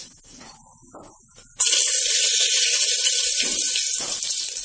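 A loud sizzle of hot refined oil in an aluminium pressure cooker starts suddenly about two seconds in, as a dried red chilli and a bay leaf drop into the oil with its panch phoron seeds already popped.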